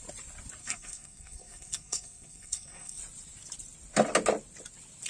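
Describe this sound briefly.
Close-up eating sounds of a man eating grilled fish and rice by hand: scattered soft lip smacks, chewing and plastic-bag crinkles.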